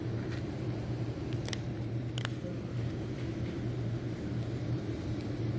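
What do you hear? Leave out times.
Cats eating dry kibble from a metal plate: a few scattered crunches and clicks over a steady low rumbling hum.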